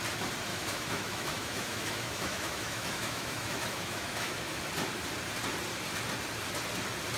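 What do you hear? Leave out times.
Nanjing Zono ZD-F450 reel-fed square-bottom paper bag machine running at production: a loud, steady mechanical din with a low hum underneath, as the kraft paper web is drawn off the reel over the rollers.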